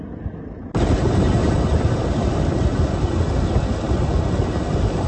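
Steady, loud noise of a helicopter in flight, heard from on board, starting abruptly about a second in after a quieter stretch of outdoor background.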